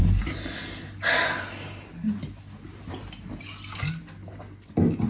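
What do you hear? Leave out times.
A shot of pink gin being taken.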